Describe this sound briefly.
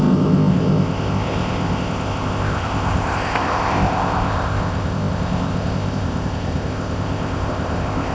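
Road traffic: cars passing on a busy street, a steady mix of engine hum and tyre noise.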